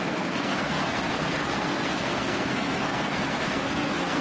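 Muddy floodwater rushing steadily, with the low hum of a JCB backhoe loader's diesel engine running.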